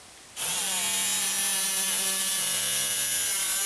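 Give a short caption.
Small geared DC motors of toy robot arms whining in start-stop bursts as the arm joints and grippers move.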